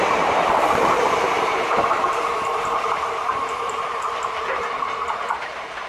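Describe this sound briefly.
Indian Railways passenger coaches rushing past close by, a steady roar of wheels on rail with a clickety-clack beat over the rail joints.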